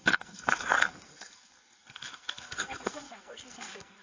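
Struggle heard on a police body camera: loud knocks and rubbing as the camera is jostled and pulled off, with brief voices in the first second, then scattered clicks and scraping.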